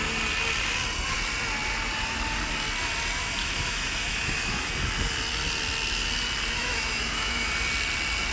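A 450-size electric RC helicopter running on its own autopilot as it descends and lands. The motor and rotor whine holds steady with a slight waver in pitch, over low wind rumble on the microphone.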